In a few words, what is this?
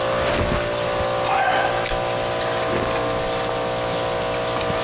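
air compressor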